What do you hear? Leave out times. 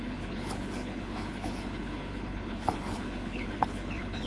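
Large kitchen knife slicing raw chicken breast and tapping the wooden chopping board, with a few sharp knocks of the blade on the board, over a steady background hiss.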